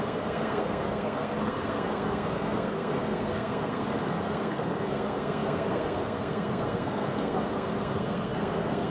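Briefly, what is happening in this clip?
St. Louis Car R42 subway train running at speed through a tunnel: a loud, steady noise of wheels on rail and motors.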